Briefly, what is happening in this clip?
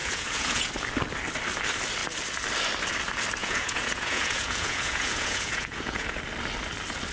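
Mountain bike riding down a wet, rocky track: tyres rolling and splashing through mud, loose stones and standing water, with the bike rattling and a few sharp knocks over rocks.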